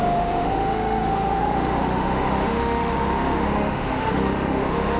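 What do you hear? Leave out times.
Go-kart engine running hard.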